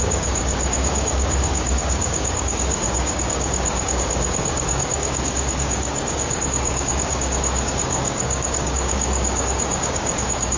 Night outdoor city with crickets Noche en exterior en la ciudad con grillos
Outdoor ambience with crickets by the night
ambiente, city, ciudad, crickets, exterior, grillos, Night, noche, outdoor